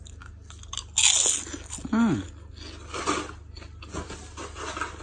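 Puffed microwave pork crackling being bitten and chewed: a loud crisp crunch about a second in, then a few smaller crunches as it is chewed.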